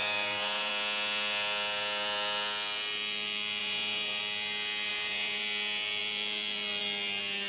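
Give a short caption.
Spindle moulder running with a steady hum and whine, its stacked box-comb cutters breaking through the face board.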